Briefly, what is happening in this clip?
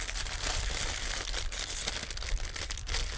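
Thin clear plastic bag crinkling and rustling as an antenna and its cable are pulled out of it, an uneven run of crackles.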